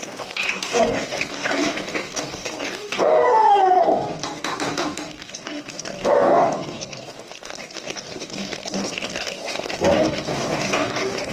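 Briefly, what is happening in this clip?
Metal spoon stirring and scraping thick beef curry in an aluminium pressure cooker, the gravy sloshing and squelching.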